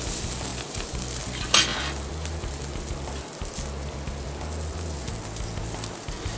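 Ribeye steak sizzling on a hot grill grate, a steady hiss over a low hum, with one sharp click about one and a half seconds in.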